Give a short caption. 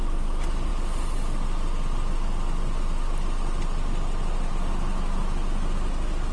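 2010 Subaru Forester's flat-four boxer engine idling steadily, heard from inside the cabin as a low, even hum.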